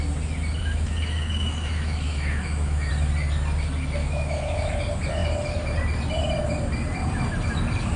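Outdoor ambience: faint bird chirps over a steady low hum, with a run of four short, lower-pitched calls in a row around the middle.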